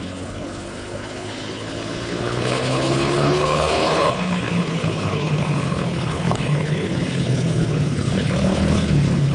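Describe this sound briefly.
Small dirt bike engines running and revving.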